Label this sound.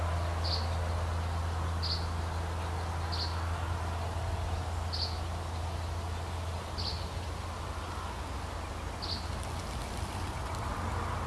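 chirp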